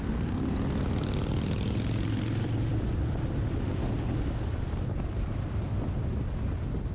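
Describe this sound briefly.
BMW R1150R's boxer twin engine running under way, heard from a helmet-top camera with wind rushing over the microphone.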